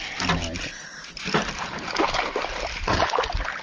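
Baitcasting reel being cranked as a hooked bass is played in to the boat, with water splashing near the end as the fish thrashes at the surface.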